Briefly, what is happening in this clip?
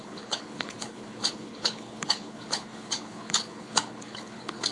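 Bull terrier chewing and gnawing on a rubber Kong toy.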